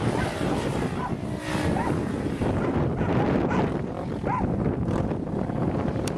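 Wind buffeting the microphone over the distant engine of a Can-Am DS 450 quad being ridden, its single-cylinder four-stroke running.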